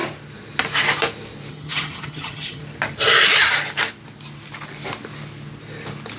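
Metal spoon scraping seeds and wet pulp out of a halved honeydew melon: short scrapes and clicks, with one longer, louder scrape about three seconds in.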